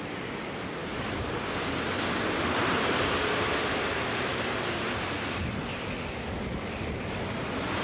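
Stormy sea: heavy waves surging and wind blowing hard, with a faint wavering howl of wind.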